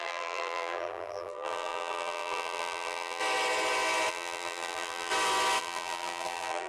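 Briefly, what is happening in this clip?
Nathan K5LA five-chime horn on a GO Transit Bombardier BiLevel cab car sounding several blasts of its steady chord.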